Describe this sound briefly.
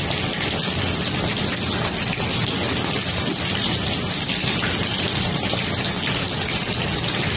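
Chicken pieces frying in hot oil in a pan: a steady sizzle with dense fine crackling and an occasional louder pop.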